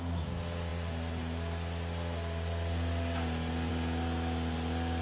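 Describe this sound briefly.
Hyundai i20 Coupe WRC rally car's turbocharged four-cylinder engine running.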